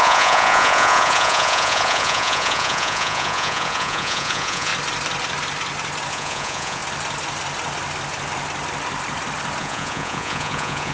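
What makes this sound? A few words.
car engine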